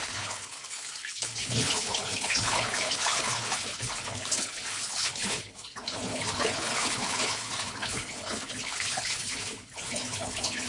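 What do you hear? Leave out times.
Cut napa and young cabbage leaves being swished and washed by gloved hands in a plastic basin of water: continuous sloshing and splashing.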